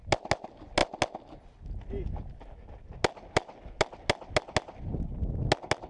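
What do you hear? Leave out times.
Semi-automatic pistol shots fired rapidly, mostly in quick pairs, with short pauses between strings.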